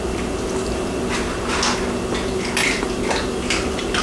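Close-miked chewing of a mouthful of chicken stew with rice: soft wet mouth clicks and smacks, more frequent in the second half, over a faint steady hum.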